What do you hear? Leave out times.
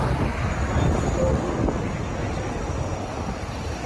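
Road traffic on a busy city street: a steady rumble of passing motor vehicles that swells and fades.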